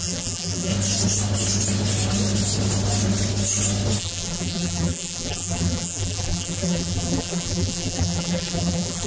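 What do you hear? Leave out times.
Steel chef-knife blade (Zwilling Five Star) stroked rapidly back and forth on a wet Naniwa Aotoshi 2000-grit waterstone, a quick run of scraping rubs; the bevel is being thinned and convexed at a raised angle.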